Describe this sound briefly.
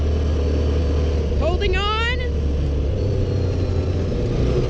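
Side-by-side UTV engine running under load while driving in four-wheel drive, a steady low drone that steps up and down in pitch with the throttle.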